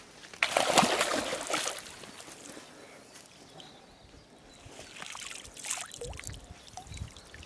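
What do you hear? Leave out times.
Water splashing as a landing net is worked in a pond around a hooked carp.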